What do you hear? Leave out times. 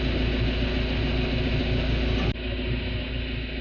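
Motorboat engine running steadily with wind and water hiss.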